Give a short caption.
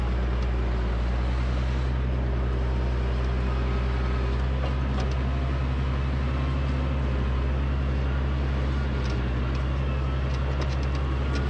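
A John Deere logging machine's diesel engine running continuously.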